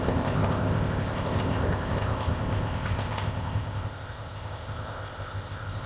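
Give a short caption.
Small narrow-gauge steam locomotive and its train running on the track.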